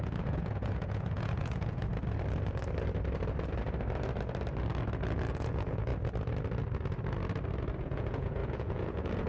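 Falcon 9 rocket's nine Merlin engines during liftoff and ascent: a loud, steady roar with continuous crackling.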